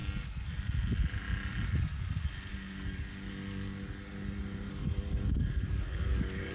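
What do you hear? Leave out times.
Yamaha TDR 125 motorcycle's two-stroke single-cylinder engine, ridden around the camera.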